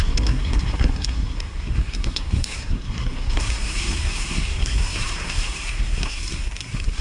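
Mountain bike (a 2013 Santa Cruz Tallboy LTc) descending a rocky dirt trail at speed: heavy wind buffeting on the microphone over tyre noise, with many sharp clicks and rattles from the bike. The noise eases off near the end as the bike slows.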